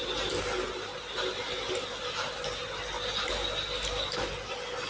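Eating sounds: scattered small clicks and soft squishes as rice and fish are picked by hand from a plate and chewed, with one sharper click about four seconds in.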